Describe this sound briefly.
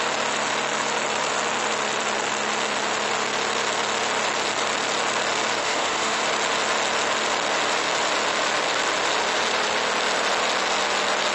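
Motorcycle engine running steadily at cruising speed, heard under loud wind and road noise on the bike-mounted camera.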